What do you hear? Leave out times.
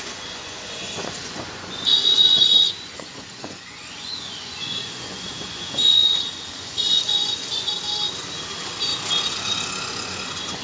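Riding in an auto-rickshaw through busy town traffic: the rickshaw's engine runs steadily under the noise of passing scooters and motorcycles. Vehicle horns toot again and again.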